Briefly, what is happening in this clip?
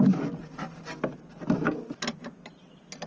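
Hand work on a van's gear selector cable linkage.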